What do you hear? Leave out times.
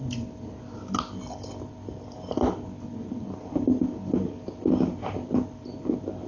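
Chunks of dry clay being bitten and chewed: irregular crisp crunches and crumbly chewing.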